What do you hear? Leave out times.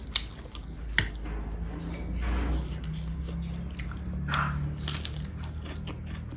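Close-up mouth sounds of a person eating: chewing and crunching on spicy chatpate and fried noodles, with sharp clicks of a metal spoon and fork against the plate.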